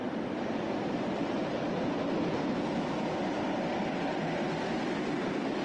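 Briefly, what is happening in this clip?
SNCB class 62 diesel locomotive, with its EMD two-stroke V12 engine, passing with a rake of passenger coaches: a loud, steady mix of engine running and wheel-on-rail noise.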